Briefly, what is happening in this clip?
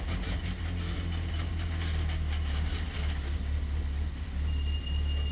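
Race pickup truck's engine heard from inside its stripped cabin, its pitch falling in steps as the truck slows.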